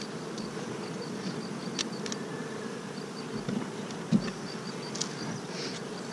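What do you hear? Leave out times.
Honey bees buzzing steadily from an open hive, with occasional sharp clicks and knocks of wooden hive boxes and frames being handled.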